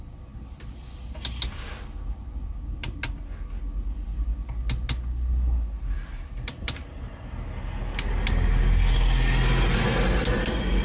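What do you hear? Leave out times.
Clicks of the Audi MMI infotainment control buttons being pressed, about a dozen in all, mostly in quick pairs.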